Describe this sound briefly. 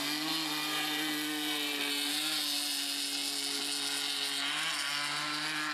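Rally car engine at high revs under full throttle, holding a nearly steady note.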